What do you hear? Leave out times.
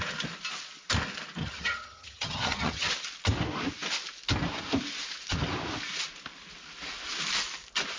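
A shovel scooping wood chips out of a utility trailer and throwing them onto the ground: an irregular run of scrapes, knocks and swishes as the blade digs into the load and the chips land.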